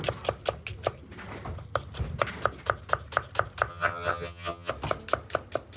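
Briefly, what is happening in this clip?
Kitchen knife chopping peeled onions on a wooden cutting board.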